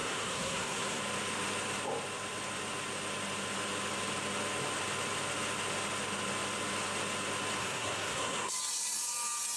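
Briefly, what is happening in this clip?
Table saw running and ripping wooden beams lengthwise.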